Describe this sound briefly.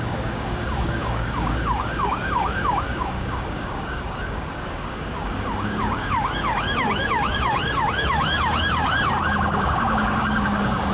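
Steady rumble of city street traffic with an emergency vehicle's siren in yelp mode.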